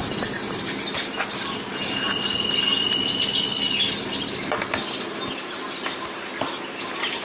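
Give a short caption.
Crickets chirring steadily at a high pitch.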